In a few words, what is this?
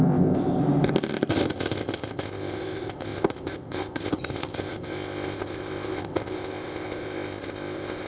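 welding arc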